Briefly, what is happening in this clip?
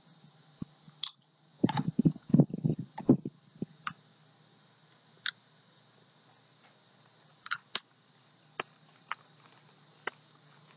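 Pringles potato chips crunching as they are bitten and chewed, in about five short crackly bursts with quieter gaps between them and scattered single clicks.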